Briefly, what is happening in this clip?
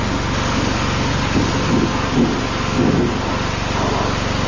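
Pressure washer spraying water against a mud-caked grain truck's undercarriage and wheels: a steady hiss of spray over a constant engine hum.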